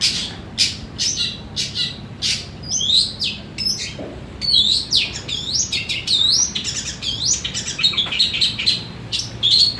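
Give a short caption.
Caged long-tailed shrike (cendet) singing a fast, varied run of short chirps, sharp clicks and rising whistled notes copied from other birds' calls, with barely a pause.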